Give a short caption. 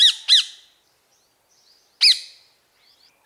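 Rose-ringed parakeet giving its shrill, squawking calls, each a short note that arches up and drops.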